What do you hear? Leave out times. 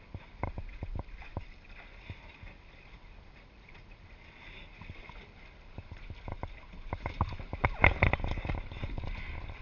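Water sloshing and slapping against the hull of a small sailing dinghy under way, with wind on the microphone and scattered light knocks.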